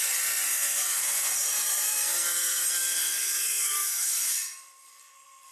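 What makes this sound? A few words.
table saw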